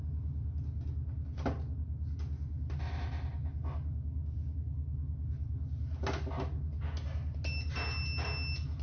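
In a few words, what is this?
multimeter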